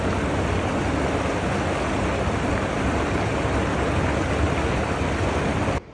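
Loud steady rush of a mountain stream cascading over granite boulders. It cuts off abruptly about six seconds in, leaving a much quieter steady hiss.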